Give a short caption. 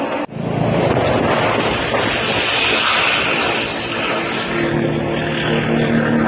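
A red-hot leaf-spring-steel knife blade quenched in water, hissing and sizzling with a few sharp crackles as steam boils off: the steel is being hardened.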